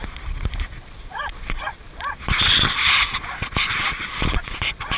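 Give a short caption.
Clothing rustle and snow crunching from the person wearing the camera as they throw a stick.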